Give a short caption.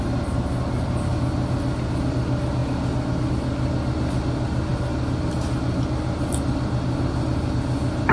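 A motor running steadily with a low, even rumble.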